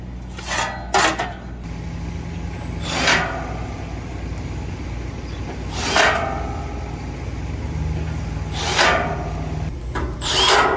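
Sharp clacks of tools and metal parts being handled while the compressor wiring is reconnected, about eight, a few seconds apart, each with a brief ring. A short low hum comes twice between them.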